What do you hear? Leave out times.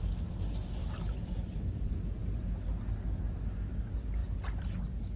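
A steady low rumble throughout, over water swishing as a man wades and handles a fishing net in shallow muddy water.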